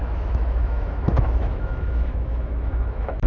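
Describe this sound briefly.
Wind rumbling on the microphone over distant traffic and port noise, with faint repeated short beeps.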